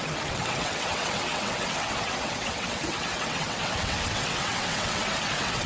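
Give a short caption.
Steady rain falling, an even hiss.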